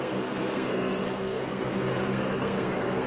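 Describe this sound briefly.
A three-blade propeller with five-foot blades, rebuilt from a wind turbine and driven by a motor on 12 volts, whizzing around with a loud, steady whirring drone.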